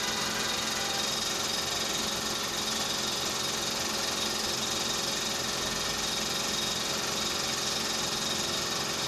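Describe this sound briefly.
Dental drill in short, broken bursts.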